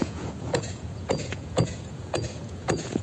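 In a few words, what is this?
ice chisel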